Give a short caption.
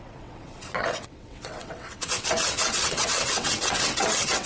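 A peeled carrot rubbed rapidly up and down a stainless-steel box grater, a dense rasping in two long runs with a short pause between. Before the grating, a few separate knocks and clinks of china and the grater being handled.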